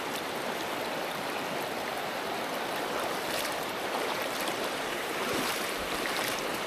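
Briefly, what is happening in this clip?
Trout stream water rushing steadily.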